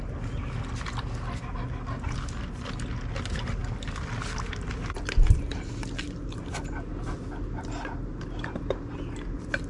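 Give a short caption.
Great Pyrenees dog panting while crunching ice cubes from a bowl: many sharp crackling clicks, with a few louder knocks.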